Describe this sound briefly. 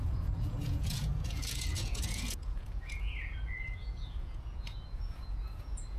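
Small birds chirping and trilling, with gusts of wind rumbling on the microphone and scattered clicks and rustles from tent poles, clips and bags being handled.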